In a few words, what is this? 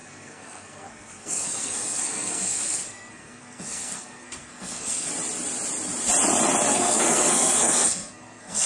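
filling machine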